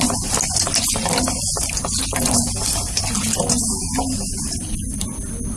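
Water sloshing and splashing in a steel bowl as a hand stirs and rubs small green chillies to wash them, with many small, irregular splashes and clicks.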